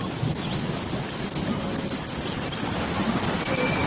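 Steady rain falling on dense rainforest foliage, with water streaming and dripping off the leaves.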